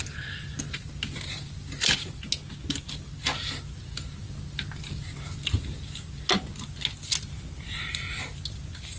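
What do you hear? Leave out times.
Metal tool clicks and clinks as tongue-and-groove pliers work a hose clamp on a rubber hose in a car engine bay, scattered and irregular.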